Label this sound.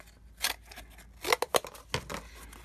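scissors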